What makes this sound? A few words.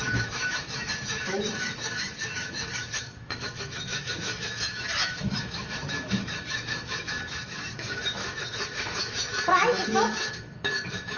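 kitchen utensil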